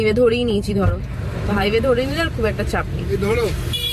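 A woman talking inside a car, with the car's steady low engine and road rumble underneath.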